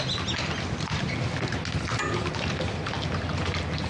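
Scattered light clicks and knocks of a shore power cable and its plastic plug being handled and coiled by hand, over a steady low background rumble.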